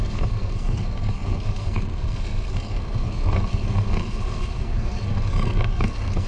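Steady low rumble of wind buffeting the microphone of a camera on a moving bicycle.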